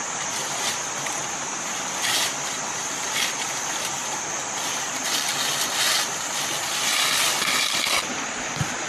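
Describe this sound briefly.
Bare footsteps rustling and crunching through dry leaves and brush.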